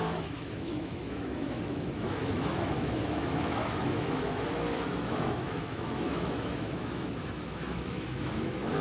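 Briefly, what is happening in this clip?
A pack of dirt late model race cars with V8 engines racing through a turn. The engines drone continuously and loudly, their pitch rising and falling as cars lift and get back on the throttle.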